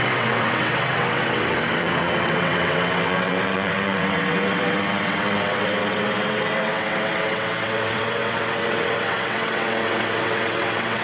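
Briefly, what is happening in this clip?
Rotax 912iS four-cylinder boxer aircraft engine ground-running at a steady idle with the propeller turning, uncowled.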